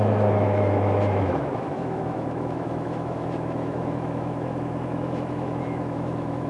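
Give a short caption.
Honda CBR650R inline-four motorcycle engine.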